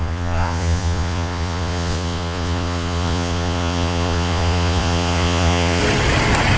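Steady outdoor background noise made up mostly of a low rumble, with faint voices in the background.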